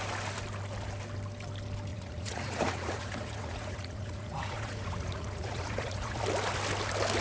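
River water splashing and sloshing around a person wading through it, with the splashing getting louder near the end.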